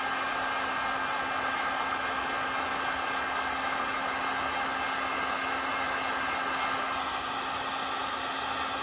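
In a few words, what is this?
heat gun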